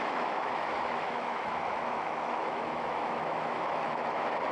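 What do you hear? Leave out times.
Ocean surf washing onto a sandy beach: a steady rushing wash that swells and eases slowly, with two faint ticks.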